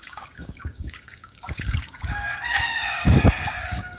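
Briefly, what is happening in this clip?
Water splashing and sloshing in a steel bowl as hands rub and rinse cut catla fish pieces.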